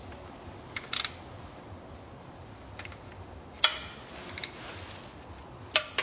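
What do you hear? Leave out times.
Scattered metallic clicks and clinks of a socket wrench on an extension, as the oil fill plug is screwed back in and the tool is handled and pulled off, with a few short rattling scrapes.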